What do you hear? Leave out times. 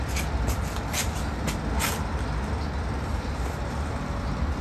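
Scattered light clicks and knocks of hand tools and metal parts being handled on a dryer control panel, over a low steady hum.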